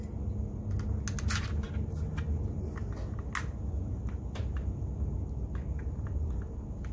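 Scattered light clicks and taps of a plastic pry tool and plastic controller parts being handled on a silicone work mat, over a steady low rumble.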